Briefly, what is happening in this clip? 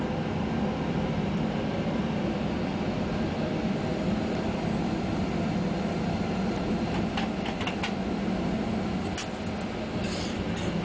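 Cabin noise of a Boeing 737-800 rolling on the ground: a steady, even drone from its CFM56 engines and the airframe.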